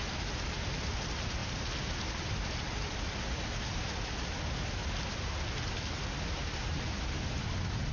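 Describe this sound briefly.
Steady heavy rain falling.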